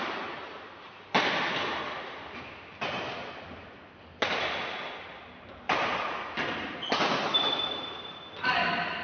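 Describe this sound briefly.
Badminton rackets striking a shuttlecock back and forth in a doubles rally.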